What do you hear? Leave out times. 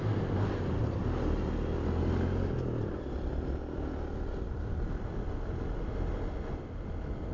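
Motorcycle engine running under way, its note rising and falling with the throttle, over steady road and wind noise.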